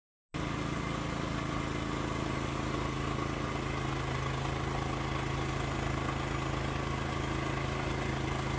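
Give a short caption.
Norwood LumberMate LM29 portable bandsaw mill running steadily, its engine driving the band blade as the saw head is pushed through a squared log.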